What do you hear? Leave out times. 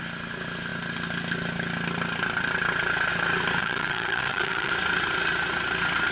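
Airbus H135 (EC135) twin-turbine air ambulance helicopter coming in to land, growing steadily louder as it approaches.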